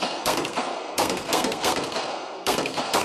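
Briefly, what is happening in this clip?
A 9mm pistol firing a string of shots at a body-armour plate, each shot trailing off.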